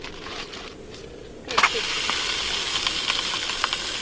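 Aluminium foil crinkling as a foil-wrapped fish fillet is handled. Then, a little under two seconds in, the packet is set on a hot stainless steel plate over a canister stove and starts sizzling steadily.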